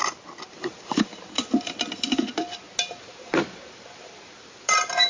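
Cookware clattering: a metal cook pot and bowl are knocked and clinked about on a wooden table. Near the end comes a louder ringing metal clank as the pot is set onto the pot supports of a canister backpacking stove.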